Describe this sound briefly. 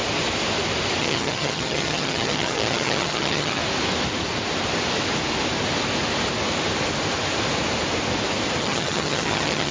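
Floodwater rushing through the open spillway gates of a dam.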